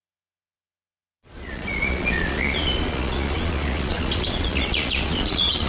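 Dead silence for about two seconds, then outdoor ambience fades in with a low steady rumble and birds chirping, the short high chirps coming thicker toward the end.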